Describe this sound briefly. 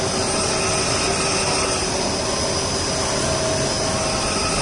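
Blown film extrusion machine running: a steady mechanical hum and rush of air with several steady whining tones.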